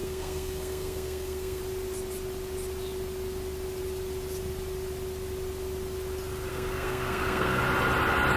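A faint, steady single tone with a low hum beneath it; from about two-thirds of the way in, a hissy sound with a higher tone slowly swells up.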